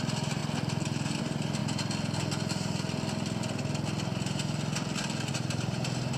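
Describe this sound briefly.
John Deere 110 lawn and garden tractor's single-cylinder engine running as the tractor drives along.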